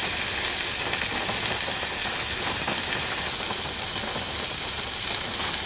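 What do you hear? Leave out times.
Beef burger patty sizzling in a small nonstick frying pan over a canister gas stove, a steady high hiss.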